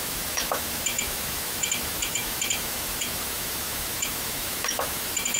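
Spektrum DX8 radio transmitter giving faint, short beeps as its scroll roller is turned and pressed through menu settings: scattered single beeps, a quick run of several near the end, and a few sharper mechanical clicks about half a second in and again about five seconds in.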